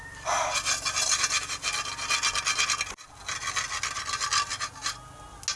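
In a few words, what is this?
spoon scraping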